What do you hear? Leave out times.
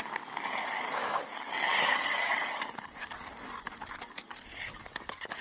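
Long touring-skate blades hissing and scraping over natural lake ice in repeated strokes, with sharp clicks of pole tips striking the ice.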